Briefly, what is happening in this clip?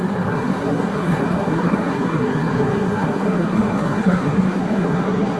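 Inside the cabin of an E3-series Komachi train running at speed: a steady low rumble of wheels on rail.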